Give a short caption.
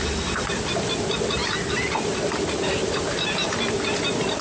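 Large flock of waterbirds at a stork gathering, giving scattered short squawks and chirps.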